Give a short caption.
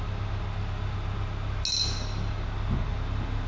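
A steady low hum.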